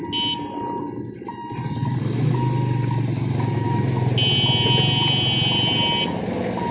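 Motorcycle and small vehicle engines pulling away over a railway level crossing as the barrier lifts, their engine drone swelling about two seconds in. A vehicle horn sounds briefly near the start and again for about two seconds in the middle, and a beeper sounds about once a second throughout.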